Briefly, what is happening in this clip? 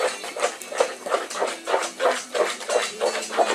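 Soft, sticky bread dough being stirred by hand with a metal utensil in a bowl.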